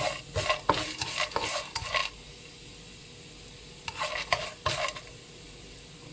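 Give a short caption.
A slotted spatula scrapes and stirs peanuts and chana dal around a non-stick kadai in hot oil, making a rapid clatter over a light sizzle of the frying tempering.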